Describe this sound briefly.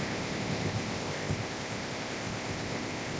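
Waterfall: heavy white water pouring down over rock ledges in a steady, loud rush.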